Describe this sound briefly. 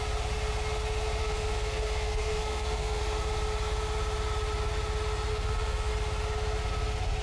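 Steady hum of an idling vehicle engine together with the amplifier rack's cooling blower fans, with a low rumble and a constant whine.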